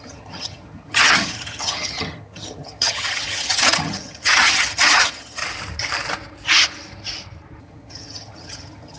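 Clear plastic wrapping film rustling and crinkling as it is handled, in several bursts: a sharp one about a second in, a longer stretch in the middle and a short one near the end.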